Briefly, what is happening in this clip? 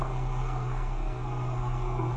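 Fishing boat's engine running at speed with water and wind rushing past.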